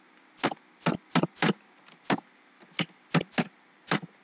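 Typing on a computer keyboard: about nine separate key clicks at an uneven pace.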